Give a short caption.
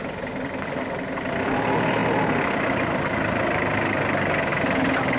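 First-generation Mitsubishi Pajero's engine running at low revs as the SUV creeps down a dirt bank toward the microphone.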